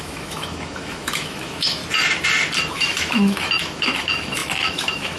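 Close-miked eating of stir-fried rice noodles: scattered clicks of chopsticks and a metal spoon with chewing and mouth sounds, busiest between about one and a half and two and a half seconds in.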